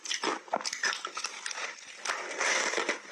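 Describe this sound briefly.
Crunching and chewing of a frozen layered ice block with mixed berries, coated in matcha and milk powder: a continuous run of crisp cracks and crackles as the ice breaks between the teeth.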